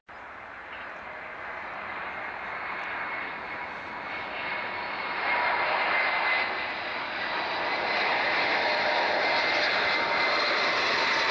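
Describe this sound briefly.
Boeing 747-400 freighter's four jet engines on final approach to landing.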